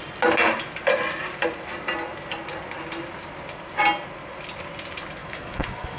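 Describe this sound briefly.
Breaded potato slices sizzling quietly in shallow oil in a steel pan. A slotted metal spoon scrapes and clinks against the pan now and then as slices are lifted out.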